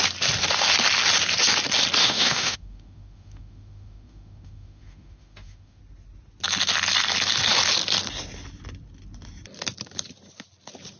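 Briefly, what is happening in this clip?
Close-up unboxing of stationery: paper and plastic packaging crinkling and rustling, with many small clicks and taps.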